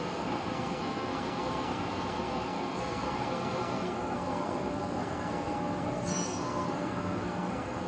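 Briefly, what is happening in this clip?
Large heavy-duty lathe running as it turns a big grooved steel roll: a steady drone with several held tones from the drive and spindle.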